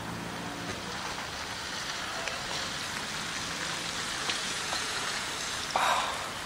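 Cats crunching dry kibble off the ground, scattered small crunches over a steady outdoor hiss, with one short louder rustle about five and a half seconds in.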